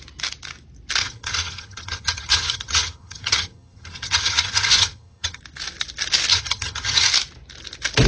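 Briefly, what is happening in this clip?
X-Man Tornado V3 M magnetic 3x3 speedcube being turned fast by hand: dense runs of rapid plastic clicking and clacking from the layers, in two stretches with a pause between.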